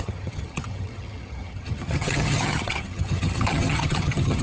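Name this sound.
tortilla chips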